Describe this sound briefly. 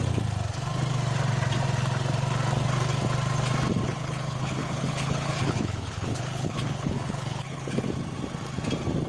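Small vehicle engine running steadily under way, with rattles and knocks from the body as it travels over a rough gravel road.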